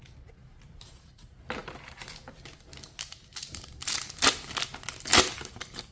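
Foil trading-card booster pack wrapper crinkling as it is handled and torn open by hand. The loudest rips come about four seconds in and again about five and a half seconds in.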